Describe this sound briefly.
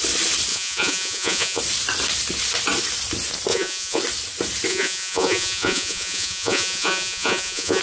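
Curry paste and onion wedges sizzling in oil in a metal wok, with a metal spatula scraping and clicking against the wok as they are stir-fried.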